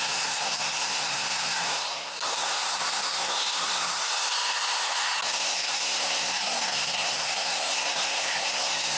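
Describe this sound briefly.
A power tool working wood, making a steady, hissing grind.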